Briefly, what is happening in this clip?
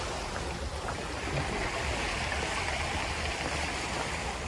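Small sea waves washing against boulders and shingle, swelling and easing.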